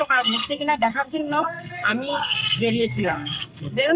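A woman speaking Bengali, talking continuously.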